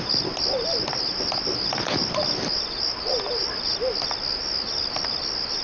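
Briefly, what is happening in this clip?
Crickets chirping steadily in a fast, even high-pitched pulse, faint.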